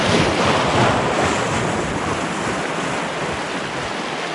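Small waves washing and splashing over shoreline rocks close to the microphone, with wind on the microphone. The wash is loudest in the first second or so and slowly eases off.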